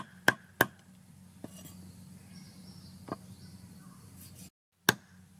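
Meat cleaver chopping chicken feet and legs on a round wooden chopping block: four quick, sharp chops in little more than a second, a lighter chop later, and one more sharp chop near the end.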